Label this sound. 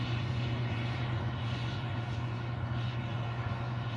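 drone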